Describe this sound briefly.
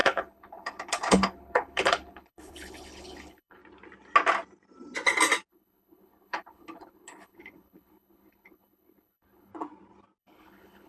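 A steel ladle clinking and scraping against a black kadai, in scattered sharp clatters.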